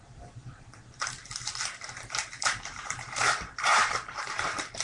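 Foil trading-card pack wrapper crinkling and tearing as it is opened by hand. It is a run of crackling rustles, loudest about four seconds in.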